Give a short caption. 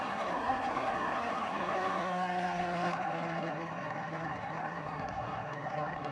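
Formula Vee single-seater's air-cooled Volkswagen flat-four engine, heard onboard, running hard at high revs under power.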